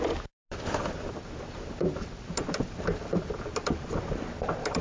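Socket-wrench ratchet on an extension clicking in short, irregular strokes as a bolt is backed out, with a sharper metal knock about two seconds in.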